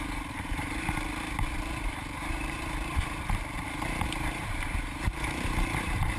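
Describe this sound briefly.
Off-road dirt bike engine running hard under load on a rough trail, its pitch rising and falling with the throttle, with frequent knocks and clatter as the bike hits bumps.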